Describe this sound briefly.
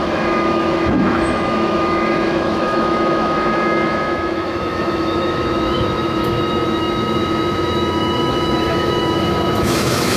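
ZSSK class 381 electric locomotive standing at the platform, its electrical equipment giving a steady whine of several tones.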